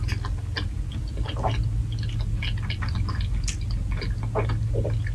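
A person quietly chewing a forkful of food: faint, irregular soft mouth clicks over a steady low hum.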